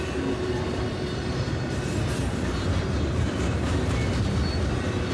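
Double-stack intermodal container train's well cars rolling past: a steady, loud noise of steel wheels running on the rails.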